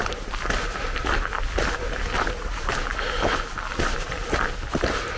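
Footsteps on a gravel path at a steady walking pace.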